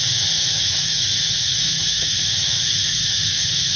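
Steady shrill insect chorus droning without a break, with a low rumble underneath and a few faint short squeaks.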